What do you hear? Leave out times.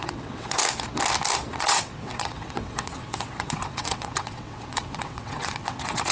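Plastic layers of a 4x4 Rubik's Cube being turned by hand, clicking and clacking in quick bursts of several turns, with short pauses between the bursts.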